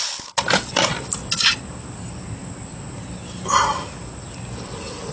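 A cordless ratchet whirs to a stop right at the start, having just spun off a nut on the back of an alternator. About half a second in, a quick cluster of sharp metal clicks and knocks follows as the tool and loose parts are handled on concrete. A faint rustle comes about three and a half seconds in as the alternator's rear cover is worked loose.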